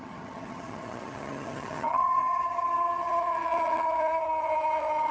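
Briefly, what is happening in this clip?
Seagrave Marauder II fire engine giving a long blast of its air horn.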